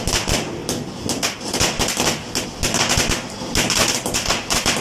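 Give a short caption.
Ground fountain firework crackling as it sprays sparks.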